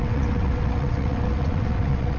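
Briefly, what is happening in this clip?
Tractor engine running steadily while the tractor reverses slowly, heard from inside the cab: a constant low drone with a faint steady whine above it.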